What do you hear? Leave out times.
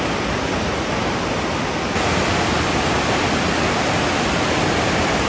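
Steady rushing of a fast mountain river running over rapids. The sound steps up in level a few times.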